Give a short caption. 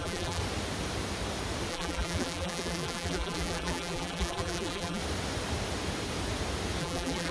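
Steady rushing of a fast-flowing river current, an even roar of water that doesn't change.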